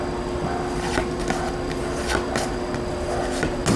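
Yu-Gi-Oh! trading cards being flipped through by hand, each card slid off the front of the stack to the back. There are four short sharp flicks, the last two close together, over a faint steady hum.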